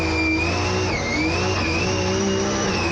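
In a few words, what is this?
race car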